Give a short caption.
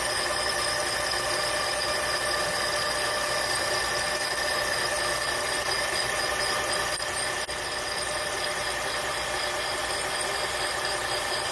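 Machine spindle turning a spiral reamer as it feeds down into a valve-guide bore in a Mopar 360 cast-iron cylinder head: a steady, high-pitched squealing whine of the cut, with a few short clicks along the way.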